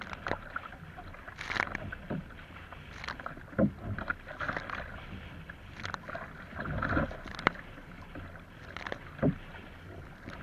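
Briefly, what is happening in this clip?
Water splashing around an Epic V7 surfski paddled through choppy beam waves.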